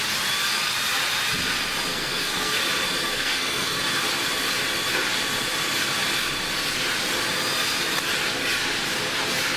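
Power drill running steadily with a hiss and a faint high whine, boring the oil-squirter hole through an MGB rocker arm clamped in a vise.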